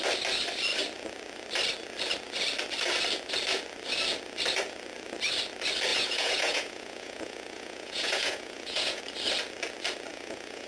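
Lego Technic robot dog, driven by a Tomy Aero Spider motor, walking on a hard tabletop: spurts of small motor and gear whirring with plastic legs clicking and tapping, each lasting up to a second. They stop and start repeatedly, with a longer pause about six and a half seconds in and a stop near the end.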